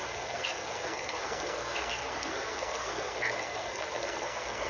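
Mountain creek running over rocks, a steady rush of water, with two small clicks about a second in and again near the middle.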